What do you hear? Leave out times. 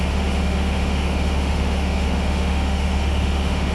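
Concrete mixer truck's diesel engine running steadily with its drum turning while it discharges concrete down the chute into a skid steer's bucket.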